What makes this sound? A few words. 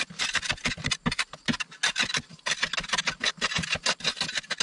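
digging tool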